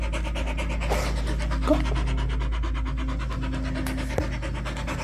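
Dog panting fast and evenly. A single sharp click about four seconds in is the loudest sound.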